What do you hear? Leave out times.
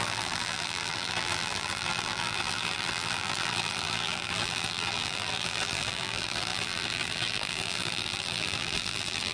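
Two-wheel power tiller's single-cylinder diesel engine running steadily under load as its cage wheels churn through deep mud.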